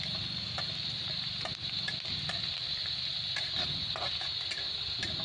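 Vegetables and spices sizzling in oil in a steel kadhai, while a steel spatula stirs and clicks against the pan about twice a second. A low steady rumble runs underneath.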